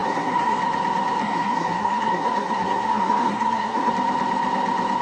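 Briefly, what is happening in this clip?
Moore jig borer running with its spindle-mounted boring head taking a light, slow-feed finishing cut on a radius in steel, a steady high whine that does not change.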